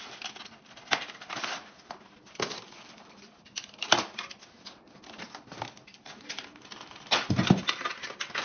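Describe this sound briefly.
Zip ties being cut and foam and paper packing wrap being crinkled and torn off a boxed electric bike: irregular sharp snips and clicks among rustling.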